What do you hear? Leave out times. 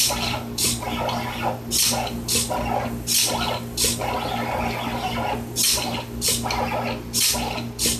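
Pen plotter running: its stepper motors hum steadily while the pen carriage travels.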